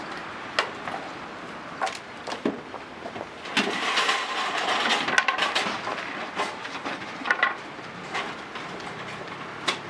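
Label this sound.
wood and metal clatter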